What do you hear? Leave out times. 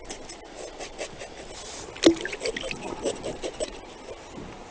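Shallow creek water trickling and splashing around hands cleaning and rinsing a freshly caught trout in the stream, with light scraping and clicking from the knife on the fish.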